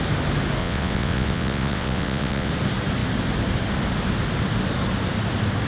A windy day at Milford Park off of Hicks Road. There was hardly anyone there, so the majority of the sounds come from the wind in the trees and human activity from the surrounding area. Birds can also be heard. This is an intact section of the full recording, which suffered from microphone overload due to strong wind gusts. This audio was captured from the top of the car.
[Tascam Dr-100mkiii & Primo EM-272 omni mics]